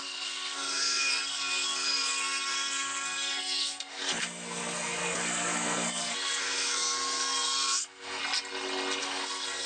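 A table saw runs while a wooden strip is ripped lengthwise into thin inlay strips, fed through the blade with a push block. The steady machine tone deepens for about two seconds midway and dips briefly in level near the end.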